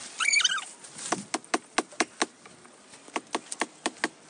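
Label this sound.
branch cutting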